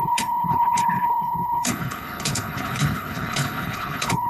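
A steady 1 kHz test tone plays from a Bush A823B colour TV's speaker. About two seconds in it gives way to a couple of seconds of hiss as the set loses the signal and shows snow, and the tone returns near the end. Sharp clicks are heard several times, the loudest as the tone cuts out and comes back.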